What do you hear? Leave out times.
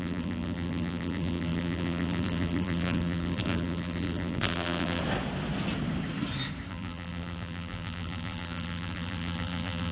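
Diesel engine of a tracked excavator running steadily, with repeated sharp metallic clanks and knocks from the steel peat wagons being handled.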